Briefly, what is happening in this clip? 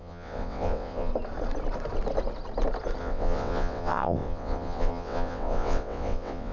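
An off-road mini bike bouncing along an overgrown trail, with a continuous jumble of rattles, knocks and grass brushing against the bike.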